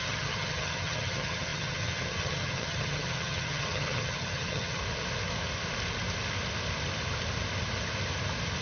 新板都會公園, Banqiao Dist., New Taipei City - Fountain
Fountain, Traffic Sound
Zoom H4n +Rode NT4
Banqiao District, New Taipei City, Taiwan, 29 November